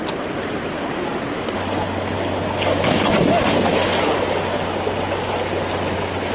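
Rushing stream water throughout. About three seconds in, a mountain bike and its rider fall into the stream with a loud splash and a quick run of knocks.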